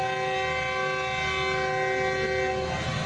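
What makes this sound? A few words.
train horn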